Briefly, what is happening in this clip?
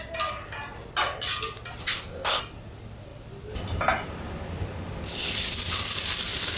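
Metal utensils clinking and tapping on a teppanyaki griddle.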